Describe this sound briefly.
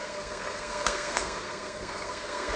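Electric hand mixer running, its beaters churning a thick mixture in a stainless steel bowl; the sound swells and fades as the beaters move around the bowl, with occasional sharp knocks of the beaters against the metal.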